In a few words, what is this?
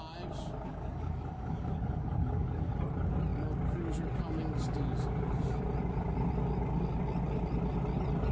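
boat engine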